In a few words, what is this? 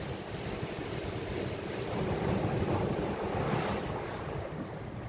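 ocean waves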